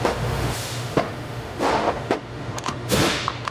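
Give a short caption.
Metallic clicks and taps of a hand tool working on an AR-15-style rifle.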